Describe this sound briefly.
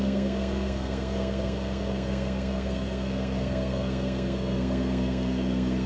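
Exhaust of a 2019 Mercedes-AMG CLS 53's turbocharged inline-six idling fast just after a cold start.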